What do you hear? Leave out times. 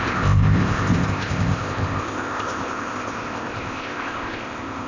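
Road traffic: a car's tyre hiss on the road, fading steadily as it drives away.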